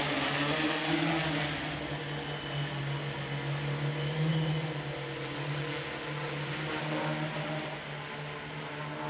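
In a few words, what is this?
drone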